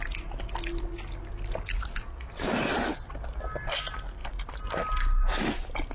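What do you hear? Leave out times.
Close-miked eating.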